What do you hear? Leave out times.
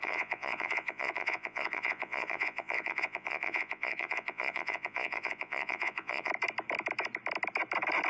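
Harsh, heavily distorted logo audio from a stacked 'G Major' pitch-and-chorus effects edit.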